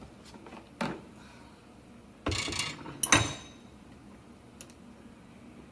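Metal tool handling: a short scraping rattle, then one sharp clank with a high metallic ring, as a steel spanner wrench is taken up and set against the Bridgeport R8 spindle's nose piece to tighten it.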